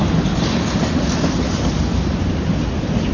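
Freight train cars rolling past below, a steady rumble of steel wheels on the rails.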